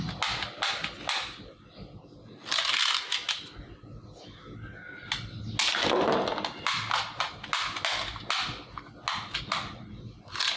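Plastic toy AK-47 rifle firing: several short bursts of rapid clicking toy gunfire, with single sharp clicks between them.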